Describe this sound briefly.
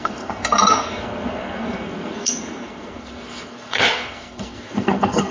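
Metal clinks and knocks of hand tools and parts as a 2005 Ski-Doo 550F's primary clutch is taken apart.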